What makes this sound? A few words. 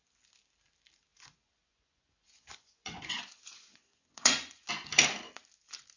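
plastic wrapper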